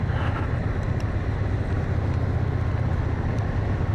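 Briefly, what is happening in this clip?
Motorcycle engine running steadily at low road speed, heard from on board with road and wind noise.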